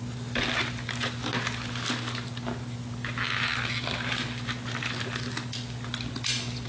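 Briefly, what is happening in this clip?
Crispy Popeyes fried chicken being torn apart and eaten close to the microphone.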